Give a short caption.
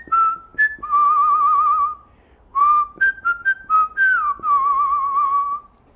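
A man whistling a short tune through pursed lips: two phrases of quick notes, each ending on a long, wavering held note.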